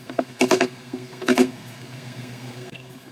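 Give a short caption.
Wooden mallet striking a wood-handled chisel, chopping small recesses into a board. The sharp taps come singly and in quick runs of several, with short pauses between, over a faint steady hum.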